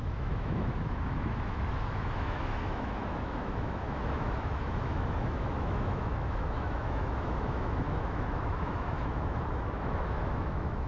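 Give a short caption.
Steady road noise of a car driving in traffic: a continuous low rumble with tyre hiss.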